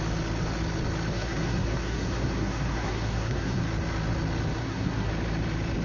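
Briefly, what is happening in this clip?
Thai longtail boat's engine running steadily under way: a loud, even drone that holds the same pitch throughout.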